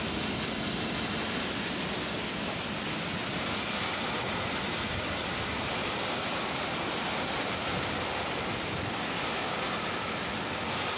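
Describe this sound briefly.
Heavy hurricane rain pouring onto a metal patio roof and the soaked yard, with gusting wind.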